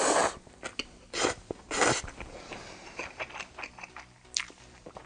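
A man slurps a mouthful of saucy instant noodles from a bowl. There is a loud slurp at the start and two shorter ones about a second and a half and two seconds in. Then comes quieter chewing, with small wet smacks and clicks.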